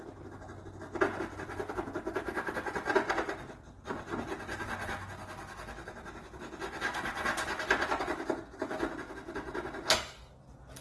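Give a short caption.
A rub-on transfer being rubbed down onto the side of a painted hat box: dry scratching and rubbing in several long spells of quick strokes.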